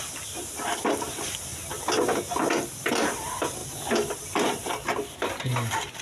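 A cloth rubbing and wiping the metal body of a gas stove: a run of short, irregular scrubbing strokes.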